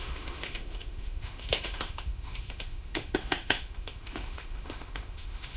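Foil cat-food pouch crinkling and being squeezed out into a ceramic bowl: a short rustle at the start, then a run of small clicks and taps as the pouch is handled over the bowl.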